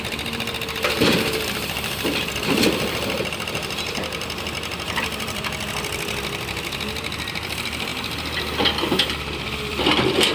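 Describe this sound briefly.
Hydraulic excavator running steadily with a high whine while the bucket digs sandy soil.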